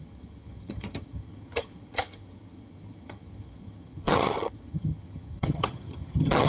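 Two loud, sharp gunshot-like bangs about two seconds apart, each ringing out briefly, with a few faint clicks before them.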